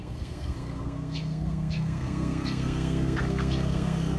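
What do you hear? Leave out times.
Birds chirping and calling.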